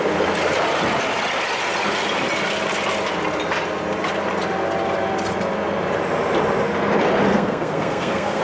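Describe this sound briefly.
High-reach demolition excavator's hydraulic crusher jaw tearing through the concrete floors and walls of an apartment block: continuous crunching and grinding of concrete with metallic squeals, knocks of falling rubble, and the machine's engine running underneath.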